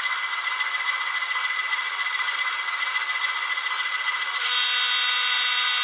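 An ESU LokSound 5 Micro decoder plays an ALCO 6-539T diesel engine sound through a tiny sugar-cube speaker in an N scale RS-1 model locomotive. The engine runs steadily and sounds thin, with no bass. About four seconds in, the locomotive's horn sounds once for about a second and a half, then cuts off.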